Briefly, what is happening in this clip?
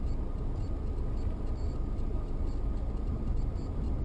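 Steady road and engine rumble inside a moving car, picked up by a dashcam microphone while cruising on a highway.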